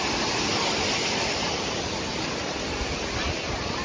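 Sea surf breaking and washing up a sandy beach, a steady roar of noise, with low wind buffets on the microphone about three seconds in.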